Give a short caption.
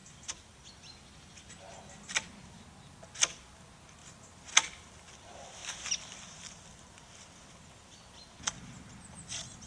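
Debarking tool striking and prying bark off a robinia log.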